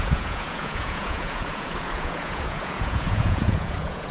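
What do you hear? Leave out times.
Shallow stream running over stones, a steady rushing trickle.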